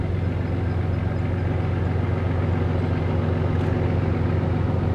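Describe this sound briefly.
Air horn of an approaching CN diesel freight locomotive.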